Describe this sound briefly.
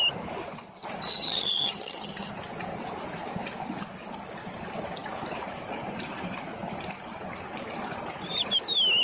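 Golden-bellied gerygone (remetuk laut) singing.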